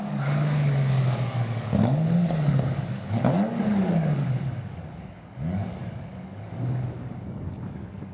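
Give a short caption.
Off-road buggy engine revving hard in several quick rises and falls.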